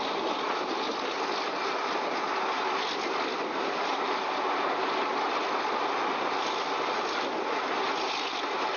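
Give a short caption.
Alco RS-8 diesel locomotive of OSE class A.201 running under power, blowing dark exhaust, heard from a carriage window together with the steady rolling noise of the train's wheels on the rails.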